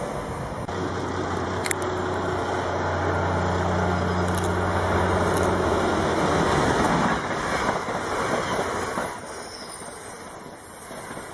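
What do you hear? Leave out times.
A SEPTA Silverliner electric multiple-unit commuter train runs by close at speed, its wheels rumbling and clattering on the rails. Whining tones slide up and down in pitch as it passes.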